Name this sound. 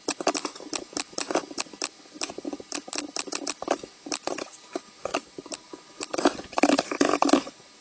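mouse and keyboard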